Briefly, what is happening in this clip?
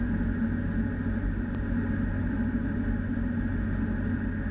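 Cessna 208B Grand Caravan's Pratt & Whitney PT6A turboprop engine and propeller running steadily in flight, heard inside the cockpit as a constant loud drone.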